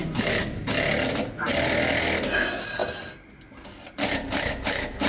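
Cordless impact driver turning a scissor jack's screw to tilt the car so more oil drains out. It runs in one long spell of a few seconds, pauses briefly, then runs again in short bursts.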